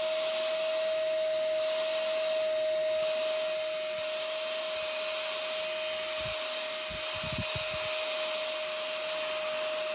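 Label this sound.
vacuum cleaner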